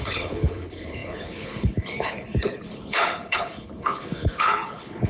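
Footsteps and handling knocks of a phone carried while walking, with a few light clinks and scrapes, irregular and uneven.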